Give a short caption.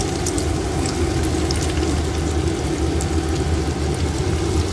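Breaded fish fillet pieces frying in hot oil in a pan: a steady sizzle with scattered pops and crackles, over a steady low hum.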